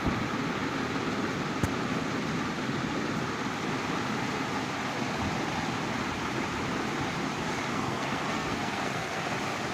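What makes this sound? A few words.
background noise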